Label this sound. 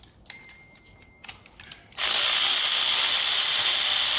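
power ratchet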